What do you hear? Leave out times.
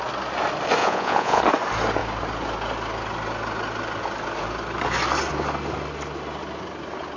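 Isuzu MU-X's 4JJ1 turbo-diesel running low and steady as it crawls down a steep rocky track in low range.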